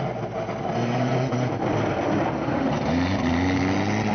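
Engines of stripped-out hatchback banger race cars running and revving as they drive around the track. One engine's pitch climbs about two and a half seconds in. The sound cuts in suddenly just after the start.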